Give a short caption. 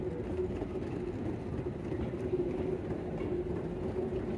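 Airport moving walkway running.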